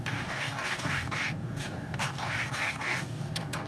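Spoon scraping around a cast iron pan as thick queso dip is stirred, in about five strokes, then a few sharp clicks near the end.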